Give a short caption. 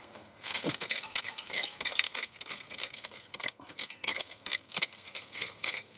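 A hand digging tool scraping and striking into stony, gravelly ground, making a dense run of clinks and scrapes of metal on rock and grit.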